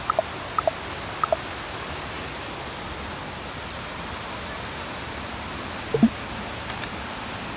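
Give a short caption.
Steady rushing of a forest waterfall and stream.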